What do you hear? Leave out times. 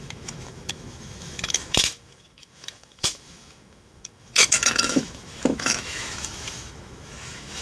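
Plastic smoke detector casings and parts being handled: scattered sharp clicks and light knocks of plastic.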